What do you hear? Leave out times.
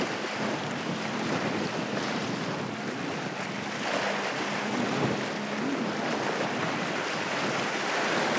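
Wind buffeting the microphone over the wash of waves.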